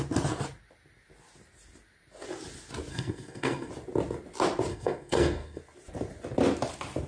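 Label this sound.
rustling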